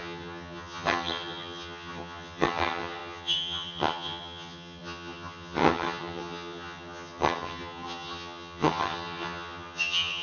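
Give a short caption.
Tennis rally.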